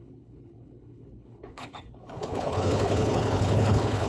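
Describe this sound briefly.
Janome M7 sewing machine stitching fabric in three runs.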